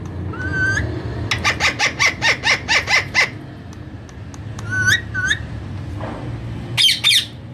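Indian ringneck parakeets calling. There is a rising call about a second in, then a fast run of about ten short, sharp squawks. Two more rising calls follow, and a loud squawk comes near the end.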